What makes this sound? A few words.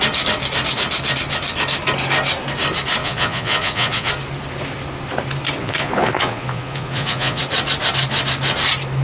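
scraper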